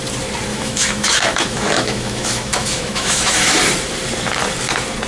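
Pages of a hardcover picture book being handled and turned: faint paper rustling with a few light taps, and a soft swish of the page about three and a half seconds in.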